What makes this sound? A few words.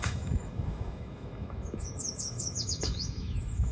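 golf club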